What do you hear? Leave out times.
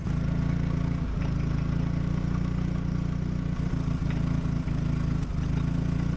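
Honda HT3813 riding mower's engine being started on a freshly fitted replacement carburetor.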